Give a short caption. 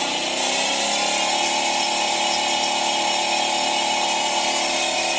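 Electric motor belt-driving the crankshaft of an Elliott Bay triple-expansion steam engine in its main bearings to run them in.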